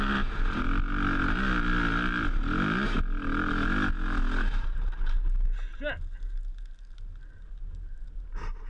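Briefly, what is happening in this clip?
Dirt bike engine revving hard on a steep sand hill climb, its revs rising in several surges.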